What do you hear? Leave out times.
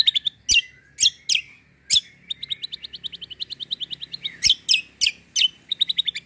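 Caged kecial kombo (cucak kombo) songbird singing in quick rolling trills broken up by loud, sharp single notes, phrase after phrase with short pauses between.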